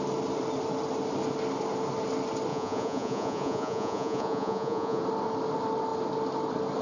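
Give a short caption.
Wood briquetting plant machinery running steadily, with the belt conveyor carrying sawdust: a loud, even mechanical rumble with a constant hum.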